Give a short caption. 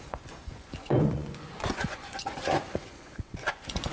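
Utility knife scoring GoBoard foam backer board, with short scraping strokes and crackles as the blade and hands work the board.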